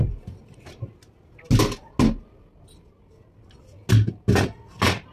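Metal gas-stove parts knocked and clanked against a wooden counter by a toddler playing with them: sharp knocks and clanks, two close together around two seconds in and three in quick succession near the end.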